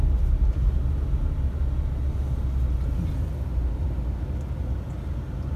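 Steady low rumble of a car driving on the road, heard from inside the cabin.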